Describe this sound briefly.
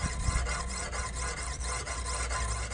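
A cheap water-soaked sharpening stone rubbed back and forth by hand along the edge of a steel kitchen knife held in a vise, a continuous gritty scraping with a few short pauses.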